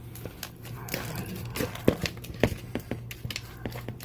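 Metal fork stirring tuna salad in a ceramic bowl, with irregular light clicks and knocks of the fork against the bowl, over a steady low hum.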